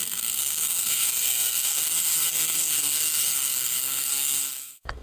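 Bicycle freehub ratcheting as a wheel spins freely: a fast, hissy buzz that wavers up and down in pitch, cutting off suddenly about four and a half seconds in. Quieter outdoor sound with a few clicks follows.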